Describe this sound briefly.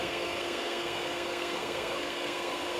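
Electric hand mixer running steadily, its beaters whipping margarine, sugar and eggs into a creamy batter.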